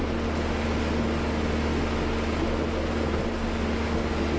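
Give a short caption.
Cat 420F backhoe loader's four-cylinder diesel engine running steadily under load while it pushes snow with a front pusher blade.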